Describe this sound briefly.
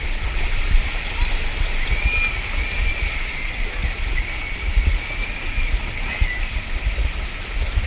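Water rushing steadily down a waterslide chute.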